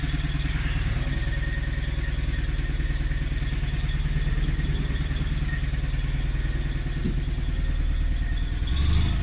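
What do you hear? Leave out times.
Invacar Model 70's air-cooled flat-twin engine running at a fast idle, held there by a slightly sticky throttle.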